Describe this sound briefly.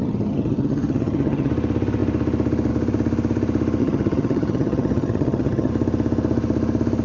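Honda CRF250L's 250 cc single-cylinder engine running at idle, just refilled with oil after an oil and filter change and run to fill the new filter and check for leaks.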